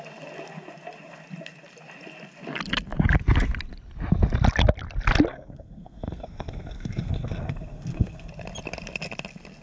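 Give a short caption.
Water gurgling and rushing past an underwater camera housing as a freediver swims up along a descent line.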